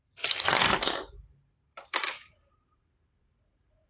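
Small acrylic standee pieces handled and clattering onto a desk, a rattling rustle lasting about a second. About two seconds in there are two sharp clicks close together as a piece is set down.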